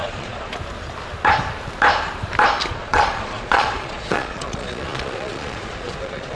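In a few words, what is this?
footsteps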